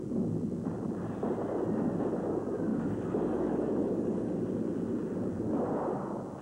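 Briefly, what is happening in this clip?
Continuous battle noise of artillery explosions and gunfire, dense and unbroken, with a few falling whistles.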